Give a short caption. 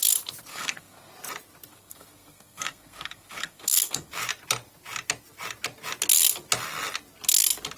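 Hand tools turning a moped engine's crankshaft slowly over by hand with a 14 mm wrench, with the cylinder head off, to bring the piston up to top dead centre for setting the timing.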